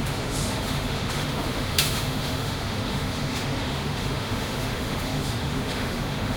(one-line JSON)
{"title": "Lidl store, Szymanowskiego, Poznan - shopping", "date": "2018-09-01 18:00:00", "description": "(binaural rec, please use headphones) shopping at lidl store. entire visit at the store from the entrance to the cash registers (roland r-07 + luhd pm-01 bins)", "latitude": "52.46", "longitude": "16.91", "altitude": "100", "timezone": "GMT+1"}